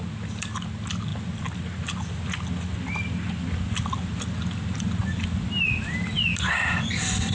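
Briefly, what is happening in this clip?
A person eating cooked snails: many short, sharp sucking slurps and smacks as the meat is drawn from the shells, with chewing in between, over a steady low hum.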